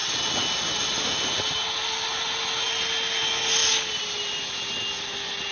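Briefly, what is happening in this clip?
Vacuum cleaner running steadily with a high whine, sucking through a homemade cyclone dust separator on a plastic bucket, with several short bursts of rushing noise.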